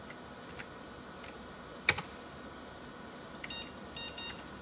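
Computer keyboard keys being pressed to change the BIOS clock: a few light keypresses and one sharp, louder key strike about two seconds in. Near the end come three short, faint high beeps, over the steady faint hum of the running computer.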